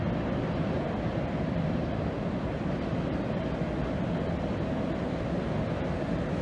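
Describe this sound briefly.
Freight train cars rolling across a tall steel railroad trestle, a steady unbroken rumble of wheels on rail and bridge steel.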